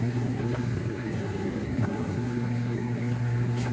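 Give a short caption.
A steady low engine hum with a few faint ticks.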